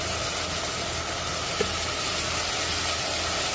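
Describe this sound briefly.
Chopped onions and sliced garlic sizzling steadily in hot groundnut oil in a clay pot.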